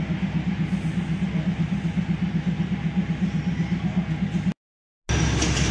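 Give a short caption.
Passenger train running along the track, heard from on board.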